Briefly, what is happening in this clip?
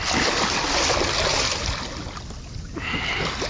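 Water sloshing and splashing around a fishing kayak at sea, in several swelling washes, over a steady rumble of wind on the microphone.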